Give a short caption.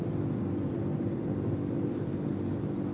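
Steady low hum of room noise, unchanging throughout.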